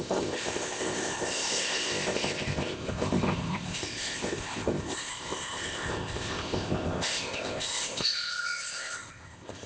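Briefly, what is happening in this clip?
Covered hopper cars of a freight grain train rolling past close by, steel wheels squealing in high steady tones, with clicks and clatter from the wheels on the rail.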